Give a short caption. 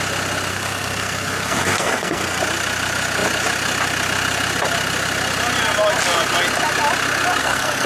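Land Rover Discovery 2 Td5's five-cylinder turbodiesel idling steadily.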